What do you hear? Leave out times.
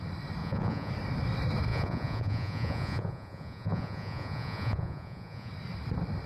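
Distant aerial firework shells bursting: a dozen or more sharp booms at irregular intervals, each trailing off into a low rumble, with the rumble carrying on between bursts.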